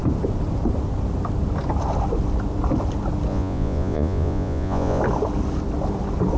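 Steady low hum of a bow-mounted electric trolling motor, with scattered short knocks on the boat, the loudest about four seconds in.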